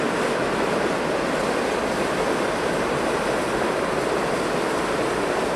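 Union Pacific freight train of tank cars rolling across a steel girder bridge: a steady rumble and rush of wheels on rail, with no breaks or distinct clicks.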